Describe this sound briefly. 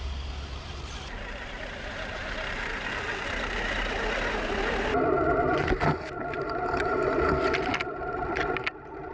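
Electric drive motors and gearboxes of a three-motor RC scale crawler on snowcat tracks, whining as it pushes through deep snow.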